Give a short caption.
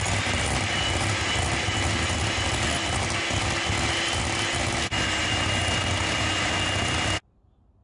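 Electric hand mixer's beaters whisking egg yolks in a glass bowl, a steady motor whine over the whirr.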